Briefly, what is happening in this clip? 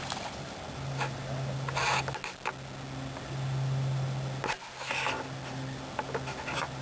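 Handling noise on a handheld phone camera: fingers tapping and rubbing on it in three short bursts of clicks and scrapes, over a low steady hum.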